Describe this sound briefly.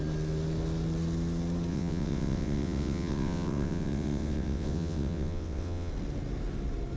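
Vespa PX 150's single-cylinder two-stroke engine running through a DRC Victory racing exhaust while riding.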